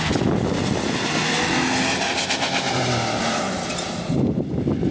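A Toyota Land Cruiser pickup's engine revving as it drives down a sand dune and away across the sand, under a loud rushing noise. The rushing noise eases off about four seconds in.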